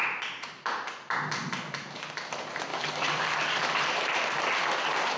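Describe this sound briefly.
Audience applauding.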